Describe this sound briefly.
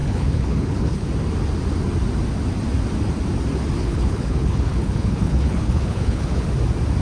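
Trümmelbach Falls' glacier-fed waterfall rushing through its rock gorge inside the mountain: a loud, steady roar of water.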